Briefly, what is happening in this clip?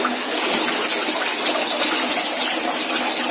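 Tap water running steadily and splashing into a trout-egg incubation trough, a constant rushing splash.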